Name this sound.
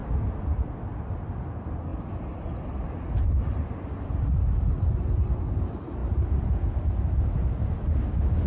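wind, train horn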